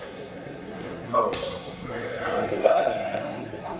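Voices calling out in a large, echoing gymnasium, with a sharp smack about one and a half seconds in.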